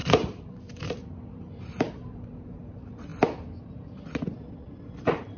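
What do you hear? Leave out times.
Kitchen knife chopping an onion and a courgette on a plastic cutting board: sharp knocks of the blade at uneven intervals.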